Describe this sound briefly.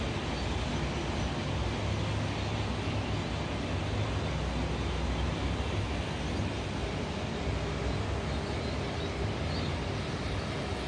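Steady low city hum of distant traffic.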